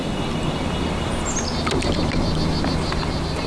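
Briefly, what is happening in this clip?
A hooked bream splashing at the surface as it is reeled alongside a kayak and lifted out, with several short sharp splashes and water lapping against the hull.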